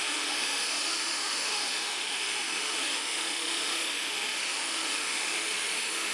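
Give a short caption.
Hoover Dial-A-Matic upright vacuum cleaner running steadily, with its motor hum and rushing airflow, while it is pushed back and forth over carpet.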